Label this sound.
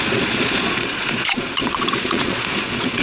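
drink can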